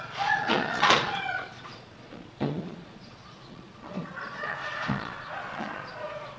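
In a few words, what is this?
rooster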